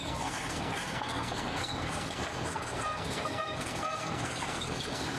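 Amusement-park track tram running, heard from on board: a steady low motor hum and rolling rumble, with a few short high squeaks about two and a half to three and a half seconds in.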